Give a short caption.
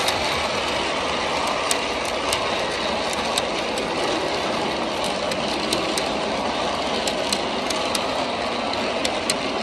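A long G scale model freight train of hopper cars rolling past on outdoor track: a steady rumble of wheels on rail, with frequent sharp clicks.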